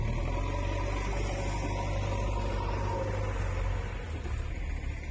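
JCB 3DX backhoe loader's diesel engine running steadily under load while working the loader bucket on sand. The engine note changes and the level dips slightly about four seconds in.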